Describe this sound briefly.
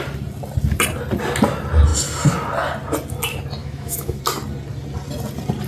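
Close-up eating sounds of oats fufu and okra soup eaten by hand: scattered wet smacks and clicks of chewing and lips, with fingers working the food on the plates. Fairly quiet and irregular.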